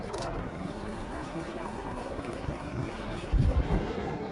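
Steady rush of shallow creek water flowing past. A low thump comes a little past three and a half seconds in.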